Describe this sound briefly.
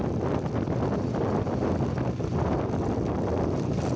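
Heavy wind buffeting the microphone while moving along a road, with a steady low engine hum underneath from the vehicle being ridden.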